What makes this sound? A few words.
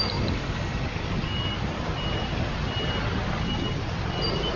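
reversing alarm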